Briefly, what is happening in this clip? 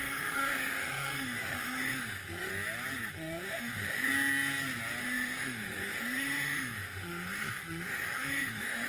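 1997 Polaris Indy RMK 700 snowmobile's two-stroke engine revving up and down over and over under riding throttle.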